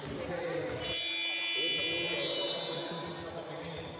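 Gym scoreboard buzzer sounding one steady, high-pitched blast of about two seconds, starting about a second in: the horn that signals a substitution at a dead ball.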